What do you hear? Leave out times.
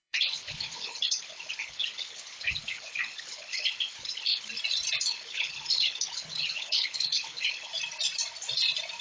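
Heavy rain pouring down in a steady, loud hiss, with water streaming off a roof edge.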